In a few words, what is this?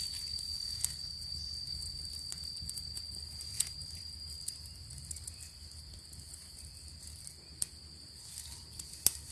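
insect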